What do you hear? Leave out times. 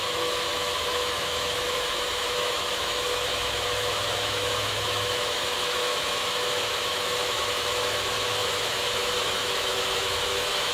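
Motor-driven rotating mounts of a fluorescent-lamp installation whirring steadily with a held hum and a whine. The sound grows slowly louder and the whine rises a little in pitch as the rotation speeds up.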